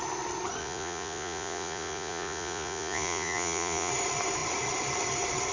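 Electric stand mixer running with its flat beater turning through thick chocolate cupcake batter, a steady motor hum with a low rhythmic churn. Its pitch steps up a little about half a second in and again midway, as the mixer speeds up.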